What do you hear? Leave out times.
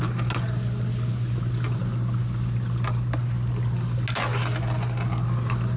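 Petstages Nature Track cat toy being batted by a cat.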